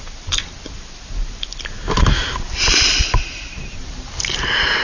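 Handling noise on the recording device close to its microphone: rustling, with several sharp clicks and knocks between about two and three and a half seconds in.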